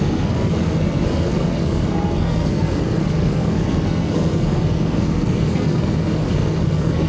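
Steady cabin noise of an airliner descending on approach to land: a loud, even rumble of the jet engines and airflow with a steady low hum.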